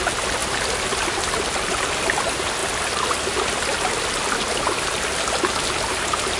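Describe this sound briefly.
Mountain stream running and splashing over boulders in small cascades, a steady rush of water.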